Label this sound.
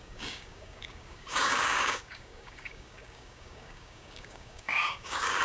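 slurping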